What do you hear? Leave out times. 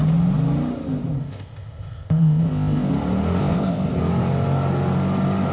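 Engine of a lifted Jeep Wrangler rock crawling, revved in repeated bursts of throttle that rise and fall in pitch as it works up a steep rock ledge.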